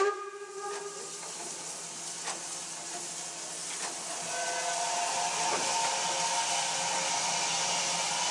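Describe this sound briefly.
Class 52 steam locomotive 52 1360-8 with a steady hiss of escaping steam. It sounds its steam whistle.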